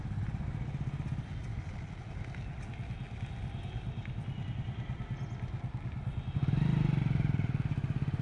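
Motorcycle engine idling with a steady low pulse, growing louder about six and a half seconds in.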